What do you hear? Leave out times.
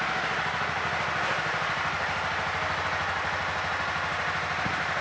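Honda CBR300R's single-cylinder engine being started: a few sharp clicks and a faint hum.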